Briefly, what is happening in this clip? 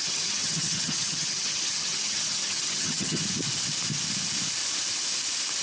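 Garden hose nozzle spraying a fine mist onto plants, a steady hiss.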